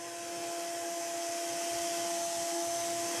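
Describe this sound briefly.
V120D02 micro RC helicopter's electric motor and drive-train gears running at a steady speed on the bench: a constant high whine with gear noise and hiss.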